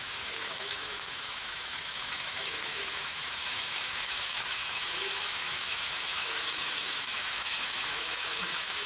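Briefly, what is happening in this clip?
Marinated tilapia pieces sizzling steadily as they shallow-fry in oil in a grill pan, while a silicone spatula turns them.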